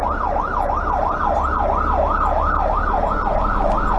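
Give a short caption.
Fire-engine siren wailing in slow rising and falling sweeps.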